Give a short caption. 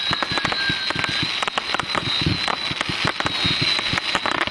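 Fireworks International Tiger's Revenge 168-shot firework barrage firing in rapid succession: a dense run of sharp cracks and pops over shrill whistling tails.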